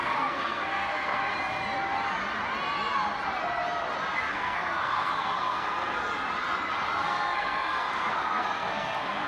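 A crowd of spectators cheering and shouting swimmers on during a race, many voices overlapping at a steady loud level.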